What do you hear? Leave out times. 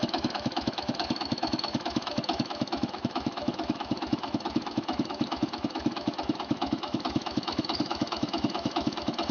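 Small stationary engine driving a borewell drilling rig, running steadily with a fast, even beat.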